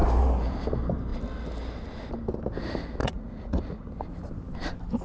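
Handling knocks and clicks as a motorcycle's rear seat is fitted back into place: a brief rustle at the start, then scattered clicks with two sharp knocks around the middle.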